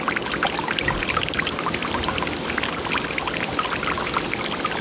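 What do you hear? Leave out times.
Garden fountain running: water spilling over the stone bowl and trickling and splashing steadily into the basin below.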